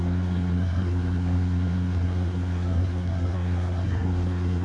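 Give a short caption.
Robinson R22 helicopter at full power in a maximum-performance takeoff and climb: its engine and rotor make a steady low drone that holds throughout.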